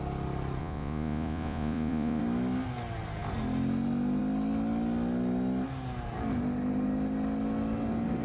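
2018 Honda Grom's 125 cc single-cylinder engine pulling under throttle: the revs climb, drop sharply at an upshift a little over two and a half seconds in, climb again, drop at a second upshift about five and a half seconds in, then hold steady.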